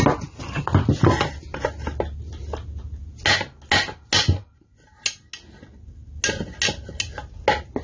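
Hammer blows on a wooden block held against the connecting rod of a Briggs and Stratton 5.50 engine, trying to drive the stuck piston out of the cylinder. About a dozen sharp knocks come in uneven groups, the piston not yet giving.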